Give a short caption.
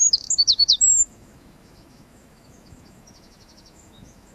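A small songbird singing.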